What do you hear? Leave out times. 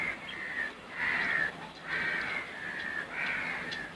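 Crow cawing over and over, faintly.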